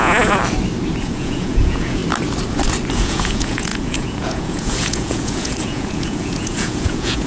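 Six-day-old bullmastiff puppies shuffling on a towel: a brief high squeak right at the start, then soft rustling with a sharp click a couple of seconds in and a few lighter taps.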